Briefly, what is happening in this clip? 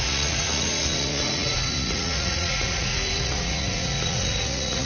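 Esky Honey Bee V2 radio-controlled electric helicopter in flight: the steady high whine of its small electric motor and gear train with the whir of the rotors, wavering slightly with the throttle.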